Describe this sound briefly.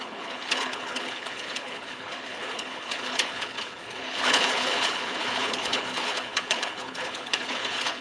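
Heavy thunderstorm downpour: dense rain pouring and pattering, with many close drop impacts.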